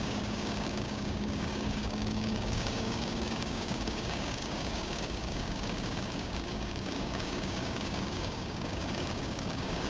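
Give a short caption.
Heavy rain drumming on a Mazda RX-8's windscreen and body, heard inside the cabin over tyre hiss on a waterlogged road. The car's twin-rotor rotary engine hums underneath, its pitch shifting a few times.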